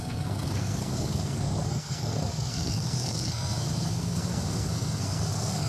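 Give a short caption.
Engines of several demolition derby cars running and revving together in a steady, loud din.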